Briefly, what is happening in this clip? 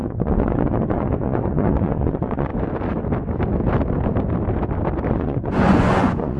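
Wind blowing across the microphone outdoors, an uneven noisy rush that swells and drops.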